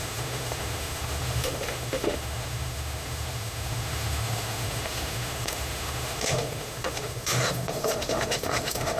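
Tomato and spice masala sizzling as it fries down in a pan. From about six and a half seconds in, a perforated metal spatula scrapes and knocks against the pan as the paste is stirred, the first two strokes the loudest.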